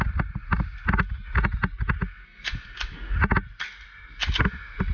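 Quick running footsteps on a wooden floor in an airsoft course, about six a second, then from about two and a half seconds in, half a dozen sharp cracks of airsoft fire.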